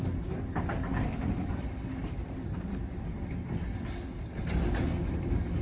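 Train running along the track, heard from inside the carriage: a steady low rumble with scattered clicks and clacks of the wheels.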